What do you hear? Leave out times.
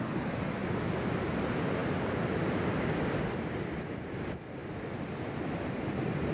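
Ocean surf breaking and washing up a sandy beach, a steady rushing noise with wind on the microphone.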